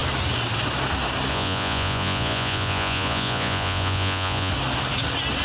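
Waterfall pouring into a rock pool: a steady, loud rush of falling water.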